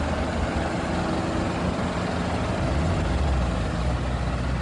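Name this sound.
dump truck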